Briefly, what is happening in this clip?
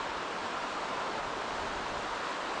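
Shallow surf washing in over a flat sandy beach, a steady even hiss of foaming water.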